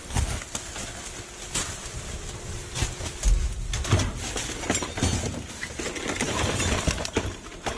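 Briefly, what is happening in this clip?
Plastic garbage bags rustling and crinkling as they are shifted around in a dumpster, with irregular knocks and clinks of the things inside them. A faint steady hum runs underneath.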